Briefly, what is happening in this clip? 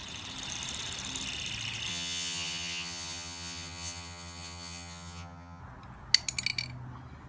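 Bicycle drivetrain ticking and whirring as the cranks are turned by hand, with the chain running through a handheld lubricating cup.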